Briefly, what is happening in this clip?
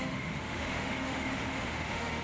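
Massey Ferguson 1205 compact tractor's diesel engine running steadily.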